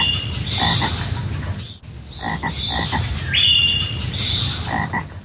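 Jungle ambience track of frogs croaking, with rhythmic clicks and high whistled calls; the same stretch of calls repeats as a loop. It cuts off abruptly about three-quarters of the way through, leaving a faint low hum.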